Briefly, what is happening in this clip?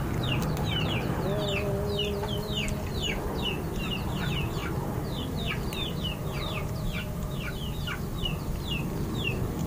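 Birds chirping steadily.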